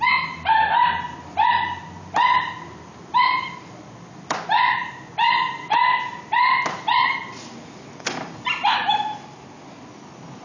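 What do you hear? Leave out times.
A dog barking repeatedly at a cat: about twenty sharp barks in quick runs of two to four.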